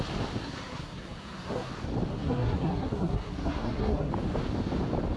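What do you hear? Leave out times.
Wind buffeting the microphone of a camera worn by a skier going downhill, with the skis scraping over packed snow.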